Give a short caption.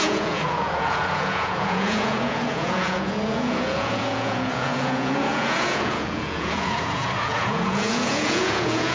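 Drift cars sliding through a corner on the throttle. The engine note climbs and drops again and again, with several surges of tire screech and skidding.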